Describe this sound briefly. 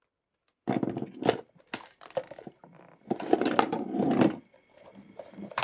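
Electric airsoft gun firing 0.2 g BBs into a chronograph.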